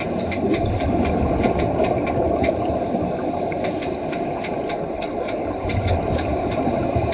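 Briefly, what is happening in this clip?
Underwater sound of a scuba diver's exhaled air bubbling out while his regulator is out of his mouth, over a steady low drone of the pool water, with many small clicks.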